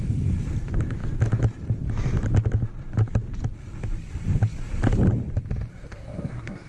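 Riding noise from a mountain bike descending rough singletrack: wind buffeting the microphone and tyres rumbling over dirt and rock, with frequent sharp rattles and knocks from the bike over the rough ground, easing a little near the end.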